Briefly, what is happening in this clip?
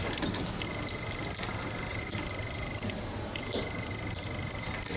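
Irregular light clinks and taps of small metal parts, a hedge trimmer's steel cutting blade and gear housing, being handled and fitted by hand, with a faint steady high-pitched tone in the background.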